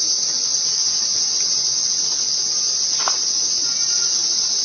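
Steady, high-pitched chorus of forest insects droning without a break, with one brief click a little over three seconds in.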